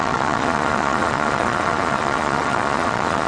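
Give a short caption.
A dump truck's engine idling steadily under the chatter of a crowd.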